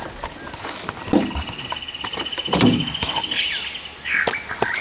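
A rapid, even animal trill lasting about two seconds in the middle, with a few sharp knocks of handling in an aluminium boat, the loudest about a second in.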